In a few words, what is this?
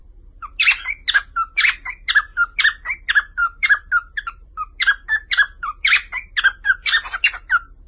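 cockatiel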